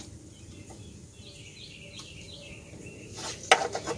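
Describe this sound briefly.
A few sharp clicks and taps of a metal hook tool working at a sensor connector under a car.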